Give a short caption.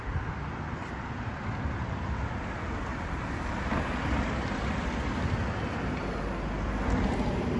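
Road traffic.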